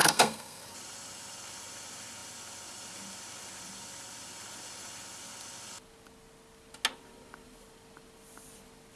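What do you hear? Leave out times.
Pioneer CT-S250 cassette deck mechanism running with its workings exposed: the motor, flywheel and rubber belts whir steadily.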